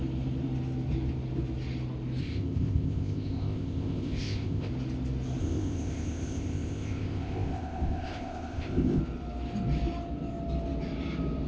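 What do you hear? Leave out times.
Hamburg DT5 U-Bahn train running, heard from inside the car: a steady low rumble and hum of the running gear with clicks from the rail joints.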